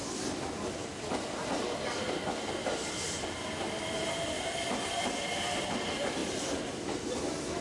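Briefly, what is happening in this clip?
A JR West 225 series electric multiple unit rolls past the platform, its wheels clacking over the rail joints.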